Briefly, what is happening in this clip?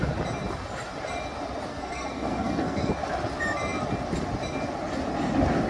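ALCO RS-1 diesel switcher, its ALCO 539 engine running as it moves slowly past with hopper cars, wheels rumbling on the rails.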